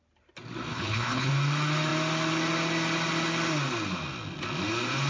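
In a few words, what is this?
blender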